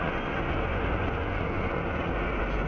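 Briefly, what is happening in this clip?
Volvo B7RLE bus's engine cooling fan running loudly inside the cabin: a steady rush over the engine's low hum, with a faint steady whine.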